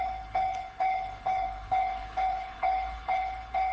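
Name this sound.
level crossing bell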